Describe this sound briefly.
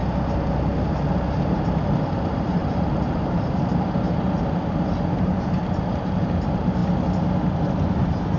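A car driving at a steady speed, heard from inside the cabin as a steady low hum of engine and road noise.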